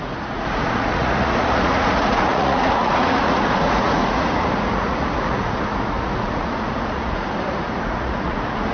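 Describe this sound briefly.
City road traffic: about five cars pass one after another on a multi-lane street, each tyre-and-engine rush swelling and fading over a steady background hum of traffic.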